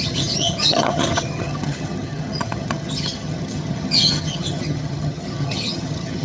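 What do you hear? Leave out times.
Scattered light scratches and clicks from a small plastic turntable cartridge being handled and turned with a metal tool.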